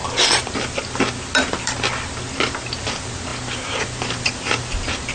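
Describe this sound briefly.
Close-miked chewing of crunchy radish kimchi.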